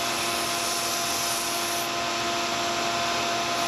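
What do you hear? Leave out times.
A 1x30 belt sander comes up to speed and runs steadily, along with a shop vacuum for dust suction.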